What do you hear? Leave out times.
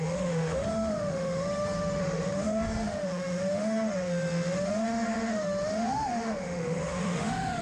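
Small FPV drone's electric motors and propellers whining, the pitch rising and falling continually with the throttle.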